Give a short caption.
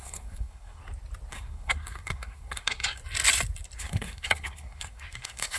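Irregular rustling, scraping and small clinks, as of gear or clothing being handled close to the microphone, over a steady low rumble.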